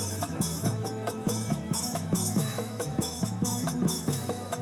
Khuekkhak, Takua Pa District, Phang-nga, Thailand - Great live band at Sarojin with dancers
binaural recording with Olympus